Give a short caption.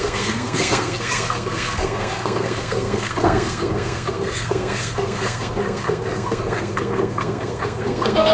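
A goat being milked by hand: milk squirts out in a run of short strokes over a steady noisy background.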